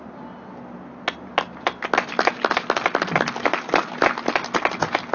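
A few people clapping, with sharp, distinct claps. The clapping starts about a second in, after a quiet stretch, and keeps going.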